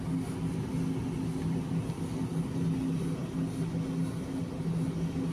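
Steady low mechanical hum of supermarket freezer cabinets, two even low tones over a soft hiss.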